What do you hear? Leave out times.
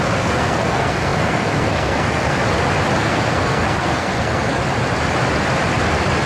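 Steady rush of a rocky forest stream.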